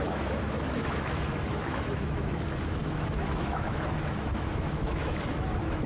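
Boat's engine running steadily with a low hum, under the wash of lake water and wind buffeting the microphone.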